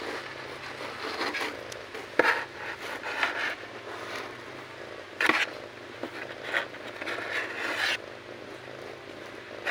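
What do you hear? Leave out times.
Kittens' claws scrabbling on the cardboard floor of a box.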